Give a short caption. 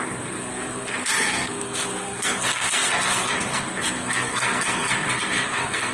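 Small metal clicks and rattles as nuts and bolts are undone on a steel hospital bed frame.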